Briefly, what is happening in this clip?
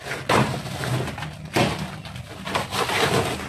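A large cardboard box being opened by hand: flaps pulled back and paper rustling, with a few sharp knocks of handling the carton.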